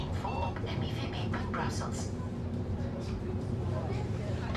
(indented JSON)
{
  "title": "Sq. Prince Léopold, Bruxelles, Belgique - In the Bus 89",
  "date": "2022-07-19 15:04:00",
  "latitude": "50.88",
  "longitude": "4.34",
  "altitude": "26",
  "timezone": "Europe/Brussels"
}